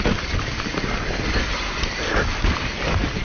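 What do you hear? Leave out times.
Mountain bike riding down a dirt trail: the bike rattles over the ground with many sharp clicks and knocks, over a constant low rumble.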